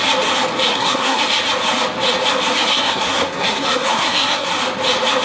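1969 Chevy C10's starter motor cranking the engine continuously, a steady whine with a fast rough churn, without the engine catching: the carburetor has no fuel in it.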